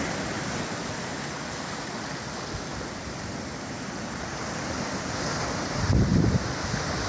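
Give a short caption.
Ocean surf breaking and washing over a rocky lava-rock shore.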